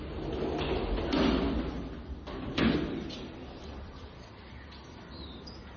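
A glass sliding door rolled open along its track, rumbling and ending in a sharp knock about one and a half seconds in. A second sharp knock follows about a second and a half later.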